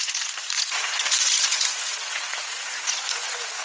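Cooked snails in their shells tipped into a pot of hot oil with fried onions and garlic: shells clattering against each other and the pot while the oil sizzles, loudest about one and a half seconds in.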